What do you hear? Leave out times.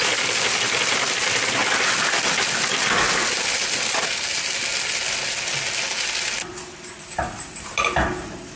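Food sizzling in a hot pot as sriracha and seasonings go in, with a few sharp knocks of a utensil against the pot.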